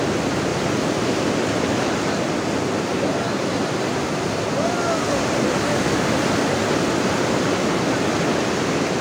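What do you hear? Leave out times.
Sea surf breaking and washing up a flat beach: a steady, even rush of waves. Faint distant shouts come through a few times.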